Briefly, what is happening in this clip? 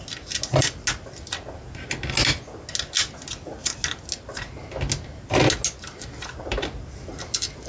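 Plastic LEGO bricks clicking and clattering as they are handled and snapped together on a LEGO baseplate: irregular sharp clicks, some louder than others, with short pauses between them.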